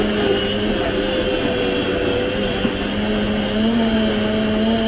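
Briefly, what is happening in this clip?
High-speed countertop blender running at full speed with its tamper worked through the lid, a steady loud motor whine whose pitch wavers slightly as the thick mixture loads the blades.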